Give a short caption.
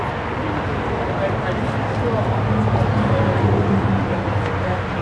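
Bystanders talking.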